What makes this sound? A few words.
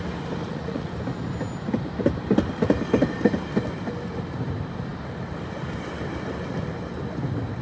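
passenger train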